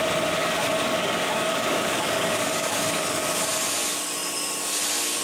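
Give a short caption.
A wire saw runs steadily through a block of statuario marble, with a low hum and the hiss of its cooling water jet.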